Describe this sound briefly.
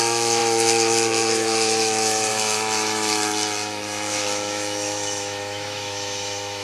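Engine and propeller of a radio-controlled Top Flite F4U Corsair model in flight, a steady droning note.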